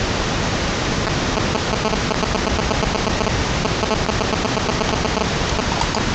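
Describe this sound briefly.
Mobile phone interference on the webcam audio.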